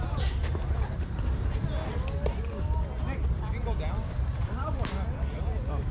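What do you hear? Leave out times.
Distant voices calling out across the field over a steady low rumble of wind on the microphone.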